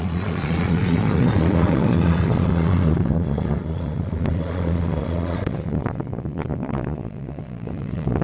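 Learjet 60's twin turbofan jet engines at takeoff power as the jet rolls past and climbs away: a loud jet roar that peaks about one to two seconds in and then fades, with a high whine dropping slightly in pitch as it goes by.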